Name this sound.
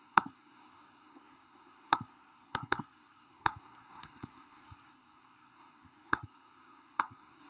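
computer mouse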